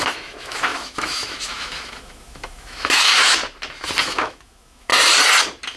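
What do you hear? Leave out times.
The thin blades of Smith & Wesson M&P out-the-front knives slicing through sheets of printer paper in a paper sharpness test. Each cut is a short hiss, repeated many times, with paper rustling between the strokes.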